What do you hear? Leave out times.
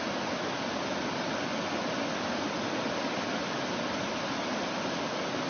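Shallow mountain stream rushing steadily over rocks and stony riffles.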